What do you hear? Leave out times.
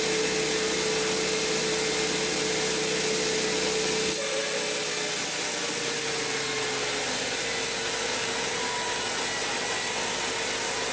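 Large vertical band sawmill ripping through a huge mahogany log: a steady, loud hiss of the blade in the wood over a constant whine from the saw.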